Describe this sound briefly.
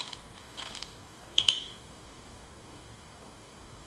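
A few short clicks and small rustles of small items being handled, with soft mouth sounds.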